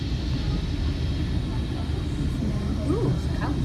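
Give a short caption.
Steady low rumble of a moving vehicle heard from inside it, with faint voices now and then.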